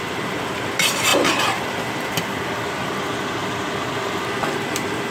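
A spatula stirring shrimp in a wok-type stir-fry pan, with a sharp scrape against the pan about a second in and a few light clicks later, over a steady hiss.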